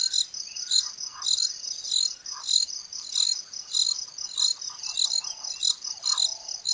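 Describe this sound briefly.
Steady, loud insect chirping.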